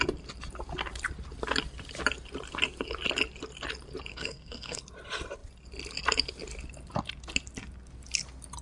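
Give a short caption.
Close-miked chewing and crunching of homemade pizza, with irregular bites and mouth sounds following one another.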